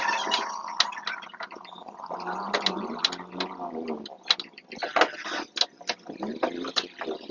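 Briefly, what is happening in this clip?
Kitchen knife cutting white radish on a wooden chopping board: irregular sharp taps and clicks as the blade goes through the radish and strikes the board.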